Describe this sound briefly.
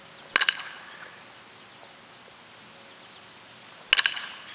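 A metal baseball bat hitting pitched balls in batting practice.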